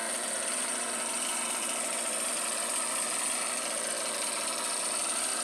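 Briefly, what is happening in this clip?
OBR 57cc twin-cylinder two-stroke engine in an HPI Baja 5T-type 1/5-scale RC truck idling steadily through its twin tuned pipes, with a high whine over the engine note.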